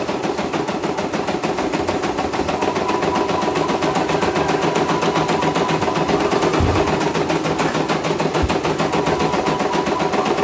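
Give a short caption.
CNY E900 computerised embroidery machine stitching out a design: a fast, steady rattle of needle strokes as the hoop moves, the machine running smoothly on a test stitch-out.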